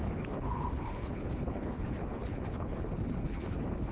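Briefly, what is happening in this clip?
Wind buffeting the microphone over mountain bike tyres rolling fast on a packed dirt trail.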